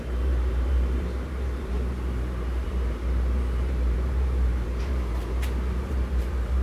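Steady low hum with an even background hiss, and a few faint ticks of a marker drawing on a whiteboard.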